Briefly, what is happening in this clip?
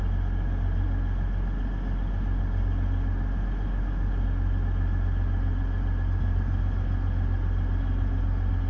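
Heavy diesel engine of a train running close by.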